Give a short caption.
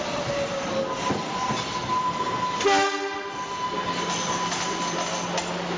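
MBTA Green Line light rail train running through a subway station, its steel wheels squealing with a high tone that slides slowly downward as it approaches.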